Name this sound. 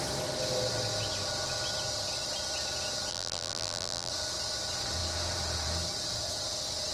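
insects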